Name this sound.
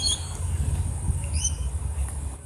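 bird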